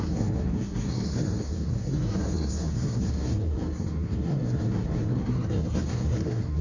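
Interior noise of a moving tram: a steady heavy low rumble from the car running on the rails, with a high hiss and faint irregular clicks and rattles.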